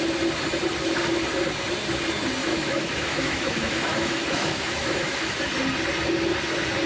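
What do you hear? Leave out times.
Filament 3D printer running mid-print: the print head's stepper motors hold a steady humming tone that swells and fades as the head moves, under the even hiss of the cooling fans.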